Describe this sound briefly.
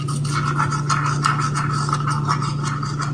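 Toothbrush scrubbing teeth: continuous rapid, scratchy brushing strokes, over a steady low hum.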